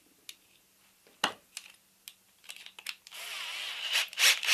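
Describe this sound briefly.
Bosch cordless drill spinning a length of 1/4-20 threaded rod to run a nylon lock knob onto it, working against the grip of the knob's nylon insert.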